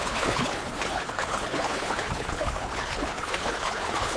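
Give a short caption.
Small waves lapping and splashing against shoreline rocks: a steady wash of water that swells and eases.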